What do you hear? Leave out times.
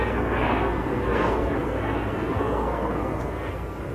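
Lockheed C-130 Hercules passing low with its four turboprop engines running: a deep, steady propeller drone with a rough crackling edge.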